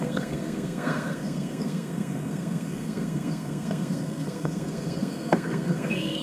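Steady, burbling water noise from a pedal-drive kayak moving through calm lake water, with faint bird chirps and one clearer bird call about five and a half seconds in.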